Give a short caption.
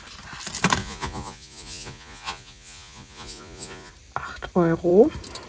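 Clear plastic sleeves and zip pockets of a cash binder rustling and crinkling as they are handled, with scattered clicks, a few sharp knocks and coins clinking as money is put away.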